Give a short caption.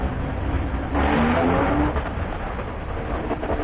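Insect chirping: a steady, even run of high-pitched pulses, over a low background rumble.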